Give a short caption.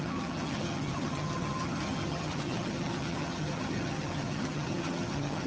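Malkit 997 combine harvester running steadily as its header cuts standing wheat: a loud, even machine sound with a strong low hum.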